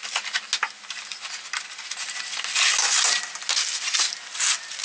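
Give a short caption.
Cardboard box flaps and plastic packaging bags being handled and pulled open.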